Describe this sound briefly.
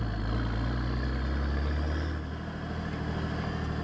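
Exhaust note of a Nissan TD42T 4.2-litre straight-six turbo-diesel, heard at the tip of its 3-inch exhaust with one small muffler while the vehicle drives under load.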